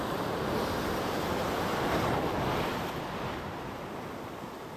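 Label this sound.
ocean waves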